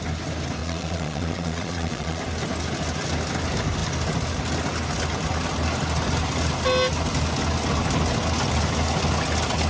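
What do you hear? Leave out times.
Harvester engine running steadily with a low drone, growing steadily louder.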